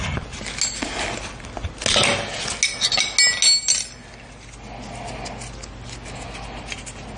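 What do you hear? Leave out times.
Steel wrenches clinking and scraping against an oil burner's brass nozzle and electrode assembly as the oil nozzle is loosened and unscrewed.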